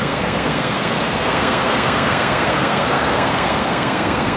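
Steady, even rushing of fast-flowing river water.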